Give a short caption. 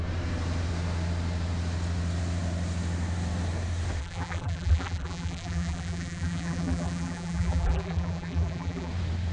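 Motorboat engine running steadily at speed, a loud low hum, with wind buffeting the microphone and water rushing past the hull.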